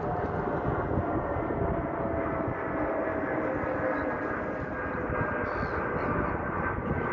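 Steady engine drone with a few faint tones that slowly sink in pitch, over gusty wind rumble on the microphone.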